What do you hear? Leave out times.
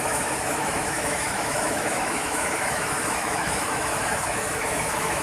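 Steady rush of a shallow river flowing over rocks and small rapids.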